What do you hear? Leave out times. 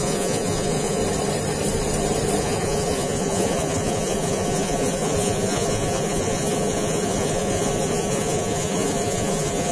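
Aquarium internal power filter running steadily, its outlet jet churning the water with a stream of air bubbles, over a low steady hum.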